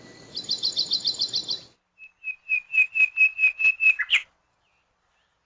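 Birds calling: a fast run of about ten short, high upswept chirps, then, after a brief gap, a louder run of about ten evenly spaced whistled notes that ends abruptly.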